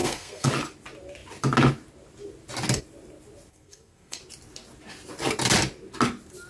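Scattered soft clicks, taps and rustles of craft tools and canvas being handled on a cutting mat, with a cluster of louder handling noises about two-thirds of the way through.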